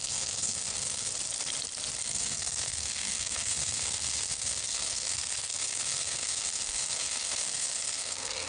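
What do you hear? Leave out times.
Thin slices of beef rump sizzling hard in a hot pan, with a steady crackling hiss. The heat is high enough that the fat cooks off and the meat scorches.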